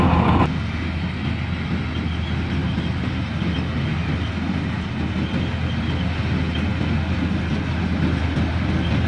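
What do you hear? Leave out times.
Tracked rice combine harvester running while it cuts rice: a steady mechanical drone over a constant engine hum.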